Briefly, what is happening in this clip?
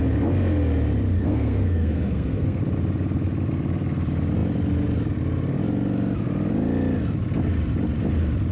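Ducati Panigale V4 engine through an Akrapovic GP exhaust, heard from the saddle while riding.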